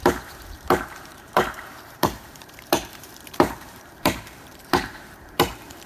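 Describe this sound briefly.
Hatchet chopping into a fallen tree trunk.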